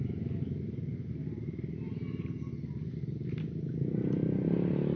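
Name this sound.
engine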